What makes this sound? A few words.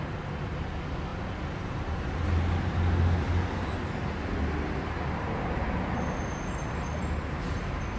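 traffic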